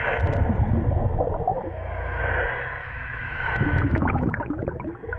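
Underwater: a Remora Solo rotary hull-cleaning brush scrubbing slime and growth off a fouled boat hull, a low steady hum broken by two spells of bubbling gurgle, about half a second in and again around three and a half seconds in.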